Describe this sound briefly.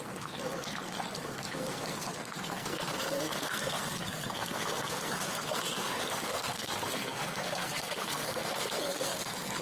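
Lake water splashing and lapping as a mute swan, mallards and tufted ducks dabble and peck at seed on the surface, with a steady run of small splashes.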